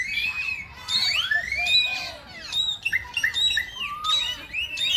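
A busy chorus of high animal calls: many short squeaks and chirps, each rising and falling in pitch, overlapping one after another without a pause.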